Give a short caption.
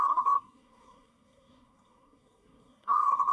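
Zebra dove (perkutut) cooing.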